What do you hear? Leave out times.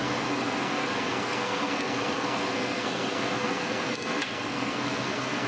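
Airbrush spraying with its compressor running.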